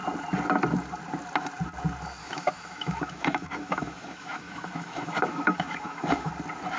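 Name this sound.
underwater ambience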